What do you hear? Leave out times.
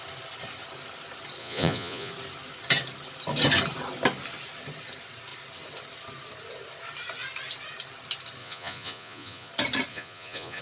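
Potato chips deep-frying, the oil sizzling. A metal slotted skimmer knocks and scrapes against the pot as the fries are lifted out.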